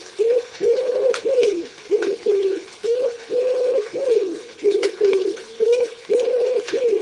Soundscapes > Nature
Wood pigeon calling during a period of light rainfall. This was recorded during the first significant rain in the area for some time. This was about 06:25 in the morning. In addition to the main wood pigeon calling, another can occasionally be heard in the background, as can a carrion crow. The flight call of a collared dove can be heard at around 00:38. Recorded with a Zoom F3 and Earsight standard microphones. The mics were taped to the underside of two branches of a tree in a suburban garden.